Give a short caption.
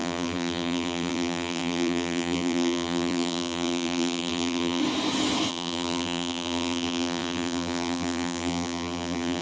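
Twin-engine jet airliner taxiing with its engines at low thrust.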